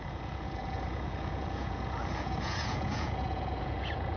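Fishing boat's engine running steadily: a constant low hum and rushing noise, with a faint steady tone held over it.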